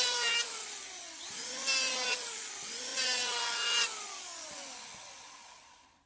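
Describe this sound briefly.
Handheld electric power tool cutting into curved teak pieces. Its motor runs briefly and winds down.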